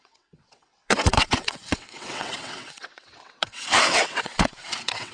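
Loud crackling rustle of notebook paper right against the microphone, with sharp knocks as the phone is handled. It comes in two spells, starting about half a second in and again near the middle.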